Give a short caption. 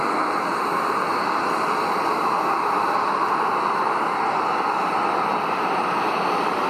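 Jet airliner landing, its engines a loud, steady rush of noise with a faint high whine above it.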